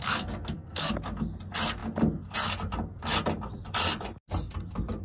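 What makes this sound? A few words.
ratchet wrench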